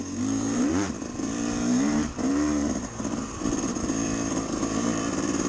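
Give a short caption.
Off-road motorcycle engine under way on a dirt trail, its pitch climbing and dropping over and over as the throttle is opened and closed.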